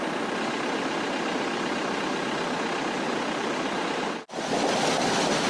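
Steady rush of a river running over rapids. About four and a half seconds in it cuts to slightly louder water pouring down a concrete channel.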